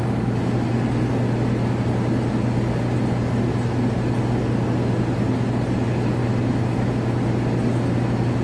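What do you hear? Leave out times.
Steady low mechanical hum, as from a pump or fan motor.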